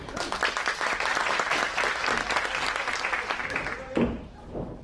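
Audience clapping in a hall, a dense patter of hand claps breaking out right after a pin count, when the pinned wrestler kicks out, and dying away about four seconds in.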